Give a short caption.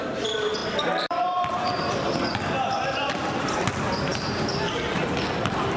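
Live basketball game sound in a gymnasium: a basketball dribbled and bouncing on the court floor, with indistinct voices of players and spectators echoing around the hall.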